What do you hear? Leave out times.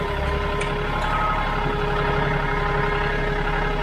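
Sub-compact tractor's diesel engine running as it tows a tipping trailer.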